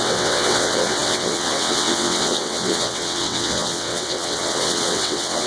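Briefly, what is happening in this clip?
Torrential rain pouring down onto pavement, a steady rushing hiss that keeps an even level throughout.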